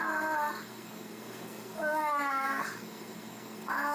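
A baby making three short wordless vocal sounds, each sliding a little down in pitch; the middle one, about two seconds in, is the longest and loudest, and the last comes near the end.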